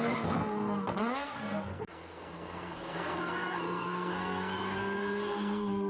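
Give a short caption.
Rally cars at full speed on a tarmac stage, one after the other. The first revs hard up and down through a bend.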